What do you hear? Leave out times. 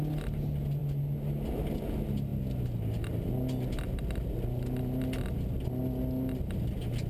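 Subaru rally car's flat-four engine running hard inside the cabin, its note dipping and picking up again a few times as the driver works the throttle and gears. Under it is a steady rush of tyres on gravel, with scattered clicks of stones striking the car.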